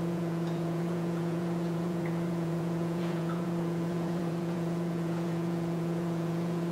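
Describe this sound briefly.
Steady electrical hum, two low tones with fainter ones above, with a few faint clicks.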